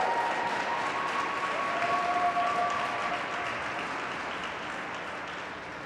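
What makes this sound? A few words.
audience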